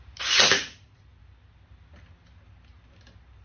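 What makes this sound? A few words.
nail gun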